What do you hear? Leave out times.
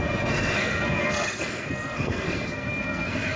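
Double-stack intermodal freight train's container well cars rolling past at speed, with a rumble and a regular clatter of wheels over the rails, over a steadily ringing grade-crossing bell.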